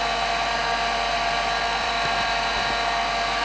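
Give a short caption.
Electric heat gun running steadily, a rush of blown air with a fan whine of several steady tones, as it softens a foam strip being pressed on as an edge.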